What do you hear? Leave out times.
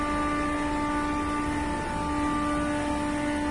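Electric-motor-driven pumps running: a steady machinery hum with a constant whine over it.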